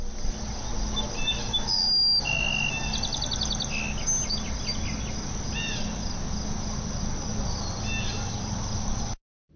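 Outdoor field ambience: insects droning steadily at a high pitch, with scattered short bird chirps and whistles and a quick trill about two and a half seconds in. It all cuts off abruptly just before the end.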